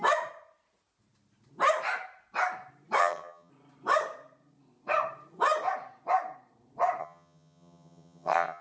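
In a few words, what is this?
dog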